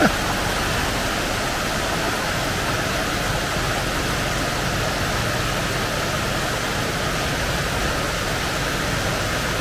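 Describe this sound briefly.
Running water of a rocky woodland stream tumbling over small cascades.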